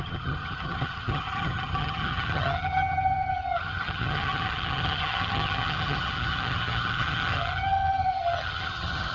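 Zip-line ride: a steady rush of wind and the trolley running along the steel cable, with the rider letting out two long, high screams, once about three seconds in and again near the end.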